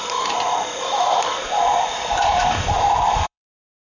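A bird calling faintly in a string of low, repeated notes, about two a second. The sound cuts off abruptly about three and a half seconds in.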